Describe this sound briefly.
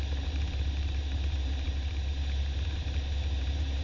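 Piper Warrior's four-cylinder Lycoming engine and propeller droning steadily in flight, heard inside the cabin as a loud, even low hum.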